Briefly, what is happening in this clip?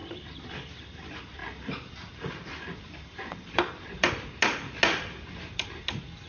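Claw hammer tapping nails into the wooden joints of a cage frame.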